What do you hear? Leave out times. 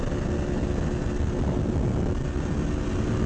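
Motorcycle engine pulling up through a few gears.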